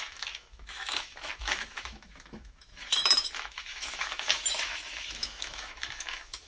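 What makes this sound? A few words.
breaking glass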